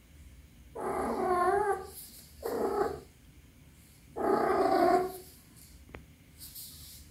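Three-month-old kitten yowling in drawn-out calls with a wavering pitch, four in a row with pauses between, the last one short. The owner wonders whether this is the calling of a kitten in heat.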